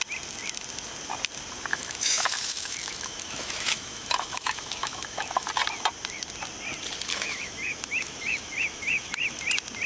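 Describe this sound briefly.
Outdoor nature ambience.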